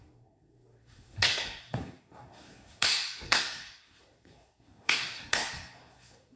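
Klewang blades clashing in cut-and-parry exchanges: six sharp strikes in three pairs, each pair about half a second apart, each ringing briefly.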